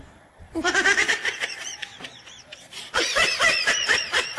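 A person laughing in two bouts of rapid, high-pitched laughs, the second starting about three seconds in; the tail of a loud boom dies away at the very start.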